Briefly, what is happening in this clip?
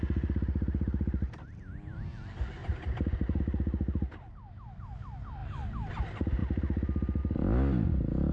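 KTM motocross bike engine heard from the rider's helmet, pulling hard on the throttle.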